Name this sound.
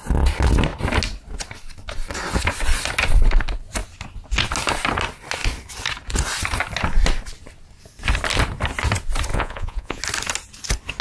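magazine pages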